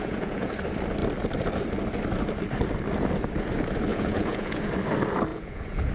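Wind buffeting the microphone over the rumble and rattle of an electric mountain bike riding down a rough trail. The rumble briefly drops about five seconds in, then comes back heavier.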